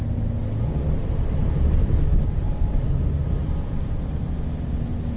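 Interior noise of a moving bus: steady low engine rumble and road noise. The engine note shifts about half a second in and again near the end.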